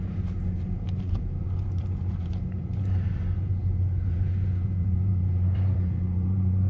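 Steady low hum with a rumble, unchanging throughout, over faint small ticks and trickling as gear oil drains from the outboard's lower unit into a glass jar.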